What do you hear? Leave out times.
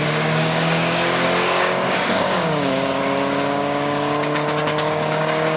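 Engines of a Nissan 280ZX Turbo and a Nissan 240SX revving hard over and over, with tire squeal as the cars do burnouts.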